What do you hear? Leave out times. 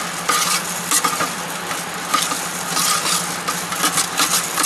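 A metal spoon stirring rice in water in a stainless steel camping pot, rinsing the rice: repeated clinks and scrapes of the spoon against the pot, with the swish of grains and water.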